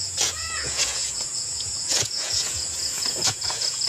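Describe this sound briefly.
Crickets trilling steadily in a high, pulsing chorus.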